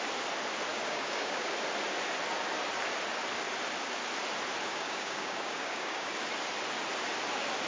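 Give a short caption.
Steady rushing noise of an indoor swimming pool during a race, the water churned by swimmers' strokes and kicks.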